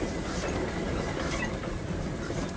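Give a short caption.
Two narrow-gauge steam tank locomotives double-heading a passenger train.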